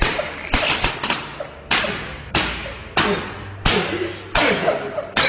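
Hands striking something hard with loud, sharp slaps in a steady rhythm, about three every two seconds, with a few lighter hits between, each slap ringing out briefly.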